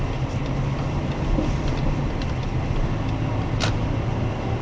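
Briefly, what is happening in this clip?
Steady road noise of a car driving at town speed, heard from inside: low engine and tyre rumble, with a few brief sharp clicks.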